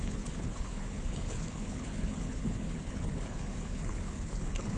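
Wind buffeting a phone's microphone outdoors: a steady rushing noise, heaviest in the low end, with faint scattered ticks.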